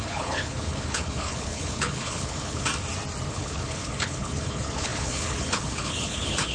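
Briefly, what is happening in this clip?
Chapli kababs sizzling as they fry in hot fat, over a steady low rumble of street noise, with occasional clicks and clinks.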